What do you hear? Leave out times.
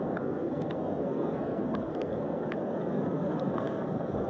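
Swollen, muddy river rapids rushing close up: a steady, loud churning of floodwater, with scattered brief splashes.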